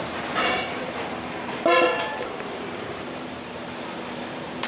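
A stainless-steel ladle stirring and clanking against a large metal pan. One loud ringing clang about one and a half seconds in dies away quickly, and a click and a quick pair of clanks follow near the end.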